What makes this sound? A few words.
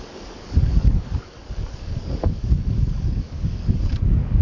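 wind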